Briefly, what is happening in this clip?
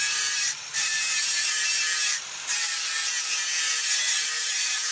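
Electric angle grinder grinding the edge of a steel sickle blade: a steady high hiss with a faint motor whine, broken by several brief gaps.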